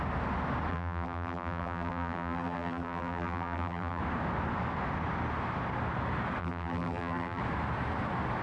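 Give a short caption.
Steady urban road traffic noise, an even, unbroken rush of passing vehicles.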